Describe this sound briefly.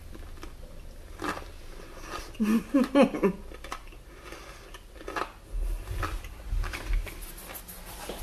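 A person biting into and chewing a crispy fried dough pastry: irregular crunchy clicks and crackles.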